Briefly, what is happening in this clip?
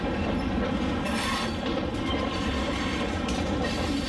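HO scale model freight train rolling past, its wheels clicking steadily over the rail joints, with a few brief faint wheel squeaks.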